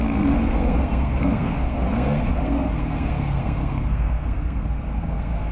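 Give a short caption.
Motocross dirt bike engine revving under riding, its pitch rising and falling again and again as the throttle opens and closes.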